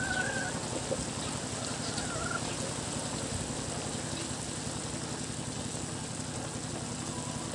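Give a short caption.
Broth simmering in a wok of bottle gourd and chicken, a steady fine bubbling patter, over a low steady hum.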